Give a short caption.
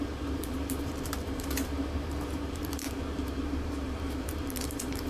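A few scattered crinkles and clicks of a plastic sachet being handled and opened, over a steady low hum.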